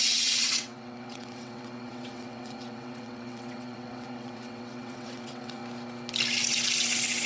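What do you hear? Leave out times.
Lathe running with a turning tool cutting into the spinning epoxy-resin and cassette-tape bowl: a loud, steady hiss of the cut over the lathe motor's steady hum.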